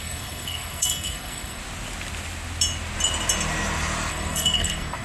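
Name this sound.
chime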